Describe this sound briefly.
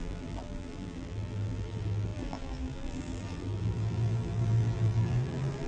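Backhoe loader's diesel engine heard from inside the cab, working under load as it clears a track.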